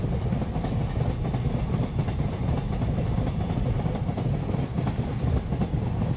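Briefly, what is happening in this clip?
Container freight train passing close by: a steady rumble with the wagons' wheels clattering over the rails, fading as the last wagons pull away.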